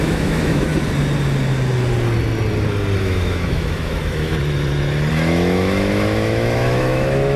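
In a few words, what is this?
motorcycle engine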